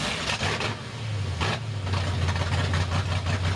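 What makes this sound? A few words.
truck engine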